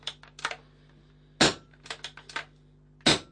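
BSA R10 sub-12 ft-lb PCP air rifle firing two shots about a second and a half apart, moderated by its carbon fibre shroud with a silencer fitted on the end. A few light clicks come before each shot.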